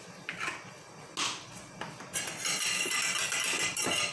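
A few light clicks, then about two seconds in a wire whisk starts beating egg-yolk batter in a bowl, its wires clattering fast and steadily against the bowl.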